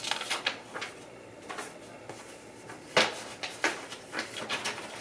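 Paper sheets rustling as they are sorted and unfolded by hand, with scattered soft clicks and one sharper knock about three seconds in.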